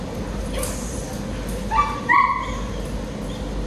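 A dog barks twice in quick succession, two short high barks about two seconds in, the second louder.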